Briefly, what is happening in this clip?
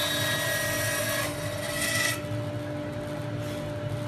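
A woodworking machine runs with a steady hum.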